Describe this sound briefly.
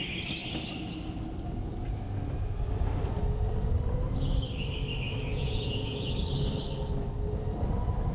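Electric go-kart running at racing speed.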